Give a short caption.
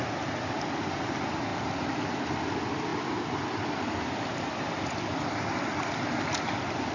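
A shallow stream running over stones, making a steady rush of flowing water.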